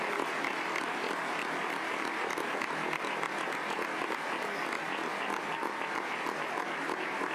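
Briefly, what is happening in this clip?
Large crowd applauding steadily in a standing ovation, with voices mixed in.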